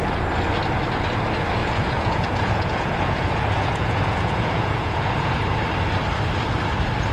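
Passenger train's coaches running past, a loud steady rumble of wheels on the rails that starts to die away at the very end.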